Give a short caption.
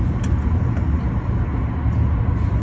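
A steady low rumble inside a parked car, with scattered small clicks from eating and handling the takeout food.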